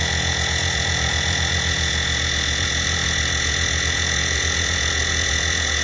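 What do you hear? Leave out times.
Bosch EasyPump cordless tyre inflator running steadily with a fast pulsing compressor beat and a steady whine as it pumps up an aircraft tyre.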